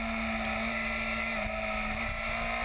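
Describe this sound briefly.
Yamaha FZ1 inline-four motorcycle engine under way, its pitch rising and falling as the rider opens and eases the throttle through bends.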